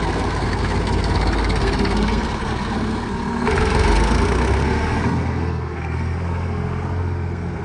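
Massey Ferguson 240 tractor's three-cylinder diesel engine running, revved up about three and a half seconds in as the tractor pulls away, then growing fainter as it drives off.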